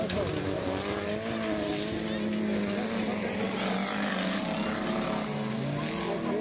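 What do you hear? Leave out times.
Several stock-car engines running hard, their pitch climbing and dropping over and over as the cars accelerate and slow around the track.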